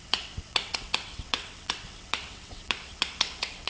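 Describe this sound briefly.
Chalk writing on a chalkboard.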